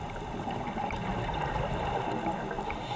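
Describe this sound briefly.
Underwater sound of a scuba diver's regulator breathing.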